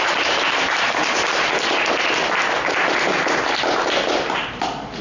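Audience applauding a speaker's introduction, many hands clapping at once; the applause thins and fades near the end.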